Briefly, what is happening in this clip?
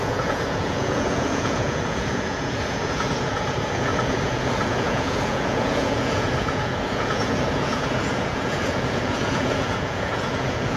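Container freight train rolling past, its wagon wheels clattering over the rails in a steady, unbroken run.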